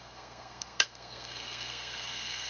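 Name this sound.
film projector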